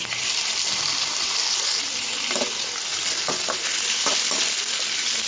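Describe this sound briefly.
Onions, garlic and tomatoes frying in a metal pan.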